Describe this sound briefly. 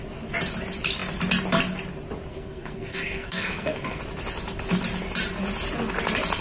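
A myna bathing in a steel bowl of water: several short bouts of quick splashing and wing-fluttering, the water spattering around the bowl. The sounds are faint.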